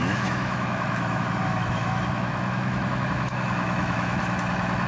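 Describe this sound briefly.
Farm tractor's diesel engine running steadily while its front-loader grab handles the felled trees.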